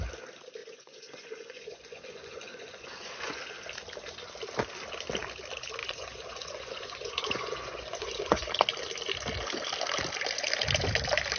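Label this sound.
fountain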